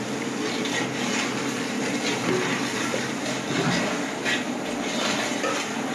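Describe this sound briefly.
Long steel spoon stirring and scraping through frying masala in a large aluminium pot, with sharp clinks against the pot now and then over a steady hiss.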